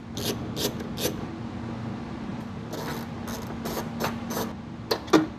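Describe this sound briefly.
Hand ratchet clicking in quick runs as 10 mm bolts and nuts are backed out, with a few louder single knocks of tool and metal parts. A steady low hum runs underneath.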